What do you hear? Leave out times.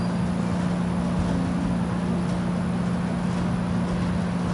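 A steady low mechanical hum that holds one pitch throughout, over a constant hiss.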